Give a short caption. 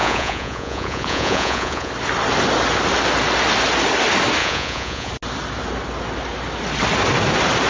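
Ocean waves surging and washing in, several swells of rushing surf.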